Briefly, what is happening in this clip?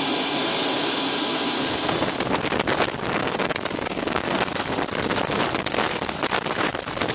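AH-64 Apache helicopter: first a steady turbine whine with several high, even tones while it sits on the ground.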